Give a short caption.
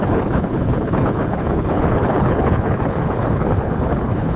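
Loud wind buffeting the microphone of a camera travelling at road speed, a steady, dense rumble with no speech over it.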